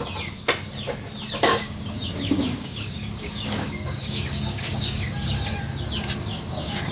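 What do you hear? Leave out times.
Birds chirping in many short, repeated falling chirps.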